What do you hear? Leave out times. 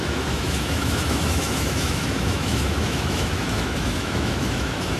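A freight train of large hopper wagons passing at speed over a level crossing: a steady loud rumble and rattle of wheels on the rails, with many clicks as the wheels run over the rail joints.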